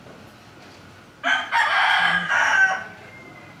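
A rooster crowing once, loud, for about one and a half seconds, starting a little over a second in.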